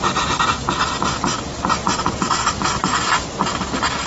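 Pencil writing on lined notebook paper: faint scratching in short strokes as a word is written.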